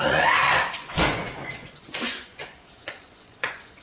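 Drinking from a plastic water bottle: a breathy swallow in the first second, then a sharp knock about a second in and a few light clicks after.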